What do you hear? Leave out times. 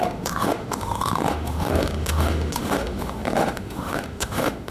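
Close-miked crunching of a chunk of dry, non-roasted nakumatt clay being bitten and chewed.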